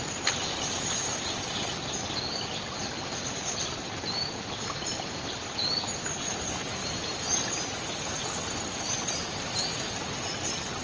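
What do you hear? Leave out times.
Outdoor forest ambience: a steady, gentle rush of a small stream, with short high chirps scattered throughout.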